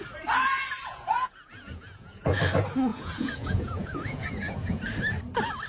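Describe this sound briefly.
People laughing and snickering, with wavering, shrieky voices and a few loud sudden outbursts.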